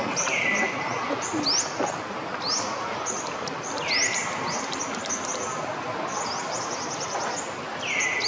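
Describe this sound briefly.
Forest birds calling: many short, high chirps.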